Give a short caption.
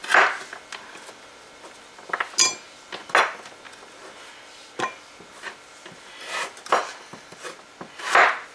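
Chef's knife chopping butternut squash into half-inch cubes on a wooden cutting board.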